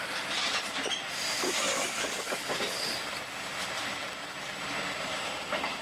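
Passenger train running at speed, heard from inside the carriage: a steady rumble of wheels on the rails with scattered faint clicks.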